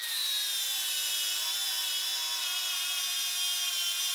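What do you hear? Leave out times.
Worx cordless angle grinder with a flap disc grinding the edge of a metal plate: a steady motor whine under a grinding hiss. The whine drops in pitch as the disc bites.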